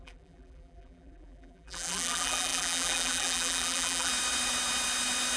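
Cordless drill spinning up about one and a half seconds in with a quick rising whine, then running steadily at speed while drilling out a rounded-top fastener on a small metal battery-clip bracket. A couple of faint clicks come before it starts.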